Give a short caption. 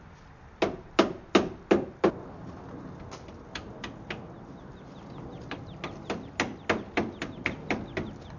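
Irregular knocks and clacks of a rooftop tent being unfolded on a pickup's bed rack: its frame and fittings knocking as it opens.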